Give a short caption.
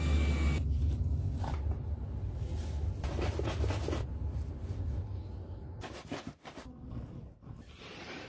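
Workshop handling sounds: wood and hardware rubbing, scraping and clattering.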